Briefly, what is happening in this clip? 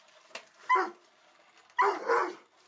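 Doberman barking over and over at a white remote-control toy car it is afraid of: short single barks, often in quick pairs or threes, with brief pauses between them.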